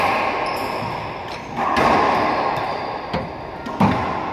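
Racquetball hits: the hollow rubber ball smacking off racquets and the court walls several times, each hit ringing with a long echo in the enclosed court, the sharpest about three and a half seconds in. A drawn-out squeak starts near the end.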